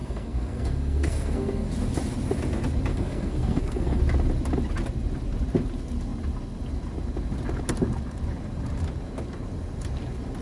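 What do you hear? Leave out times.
Inside a vehicle crawling along a rough, muddy dirt trail.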